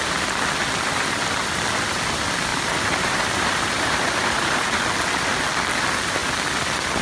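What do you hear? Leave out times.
Heavy typhoon rain falling on a wet, puddled road and pavement: a dense, steady hiss.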